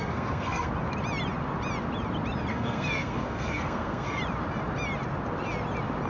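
Barnacle geese and their goslings calling: many short, high calls in quick succession over a steady background rush.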